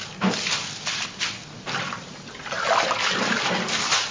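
Water splashing and pouring as soaked rice is rinsed in plastic bowls and drained, coming in irregular surges with a few sharper splashes.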